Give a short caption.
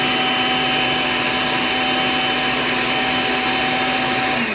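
Glass-jar countertop blender pureeing frozen and fresh mango chunks with water.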